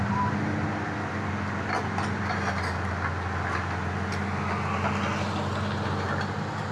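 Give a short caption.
Large diesel engine running steadily with a low, even hum.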